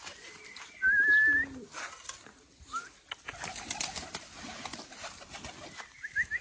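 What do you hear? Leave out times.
A flock of domestic pigeons (Baku and Iranian breeds) cooing again and again, with higher bird chirps over them.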